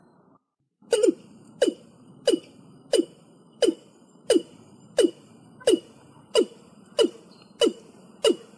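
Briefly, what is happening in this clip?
Watercock (Gallicrex cinerea) calling.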